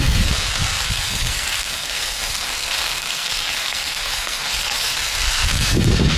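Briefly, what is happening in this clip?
Pork chops frying on a Blackstone flat-top griddle.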